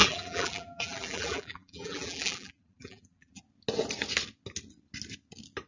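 Wooden spoon stirring a thick, wet chicken masala in a metal pot, mixing in ghee: four scraping, sloshing strokes of about half a second each, then a few short knocks of the spoon near the end.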